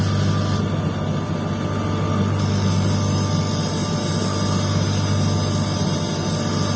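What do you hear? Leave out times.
Electric motor running a spinning lapidary wheel with a steady low hum, while a quartz stone held on a dop stick is ground against the disc.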